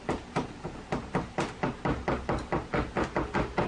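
Gloved fingertip pressing powdery bath bomb mix into the design on the bottom of a 3D-printed plastic waffle mold: a steady run of light, quick knocks, about four a second.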